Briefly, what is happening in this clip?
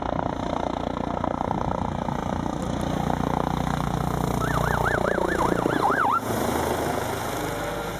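Eurocopter EC135 police helicopter in flight, its main rotor beating steadily over the turbine whine.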